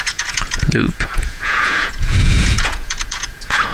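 Computer keyboard typing: a scatter of sharp key clicks as a short word is typed.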